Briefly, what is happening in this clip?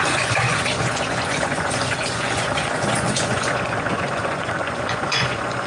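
Brown stew sauce simmering in an aluminium pot with a steady low bubbling, broken by about a dozen short clinks and knocks of utensils and pot that come in small clusters.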